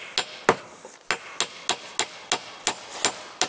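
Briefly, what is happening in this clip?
Wooden club knocking wooden wedges into a birch log to split it lengthwise.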